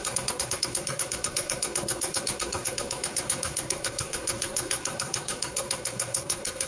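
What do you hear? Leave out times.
A bicycle's freewheel ratchet clicks as the rear wheel coasts and spins down.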